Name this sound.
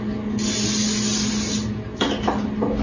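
cooking spray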